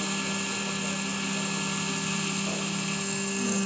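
Spindle of a desktop CNC milling machine (model 7073) running steadily while its end mill cuts aluminium under flood coolant: a constant tone with a high cutting hiss over it.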